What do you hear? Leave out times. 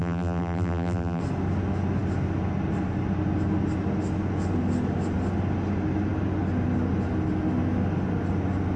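A steady low droning hum runs throughout, with faint scratches of a graphite pencil on sketchbook paper now and then.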